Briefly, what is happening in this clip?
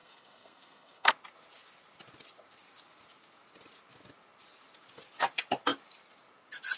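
Small oiled steel parts of a Stgw. 57 trigger group clinking and tapping as they are handled and set down in a wire mesh basket.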